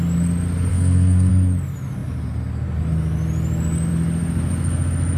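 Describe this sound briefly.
Kenworth T904 truck's diesel engine pulling hard through the gears, heard from inside the cab. The engine note climbs in each gear and drops at each of about six shifts, with a high turbo whistle rising and falling along with it.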